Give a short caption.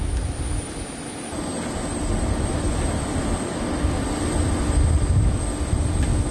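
Jet airliner running on the apron: a steady high whine and a lower hum over a constant rumble, with wind buffeting the microphone.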